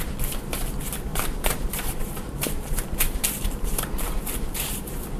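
A deck of tarot cards being shuffled by hand: a quick, irregular run of short card clicks and slaps, several a second.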